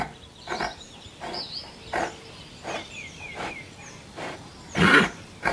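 Horse stable ambience: small birds chirping, with a regular run of short, sharp sounds about every three-quarters of a second, the loudest about four and a half seconds in.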